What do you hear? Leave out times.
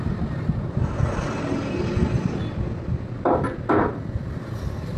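Steady low rumble of road traffic, broken by a few short sharp knocks.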